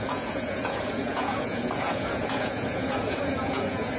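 A metal spatula scrapes and taps against a hot flat griddle, in irregular strikes about two or three a second, as chopped chicken with onion and green chilli is stirred. Under it, oil sizzles steadily.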